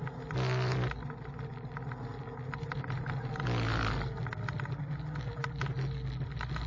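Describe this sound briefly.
Steady, loud rush and rumble of riding a Xiaomi M365 Pro electric scooter along a path.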